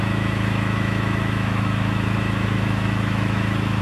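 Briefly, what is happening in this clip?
Small gasoline engine on a portable truck scale's frame running steadily at a constant speed, with a thin steady high whine over it.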